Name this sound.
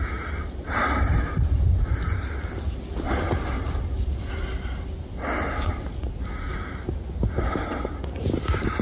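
footsteps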